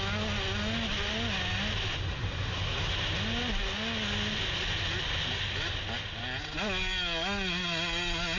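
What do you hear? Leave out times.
2017 Husqvarna TC125's 125 cc single-cylinder two-stroke engine revving up and down under hard riding, heard from on the bike.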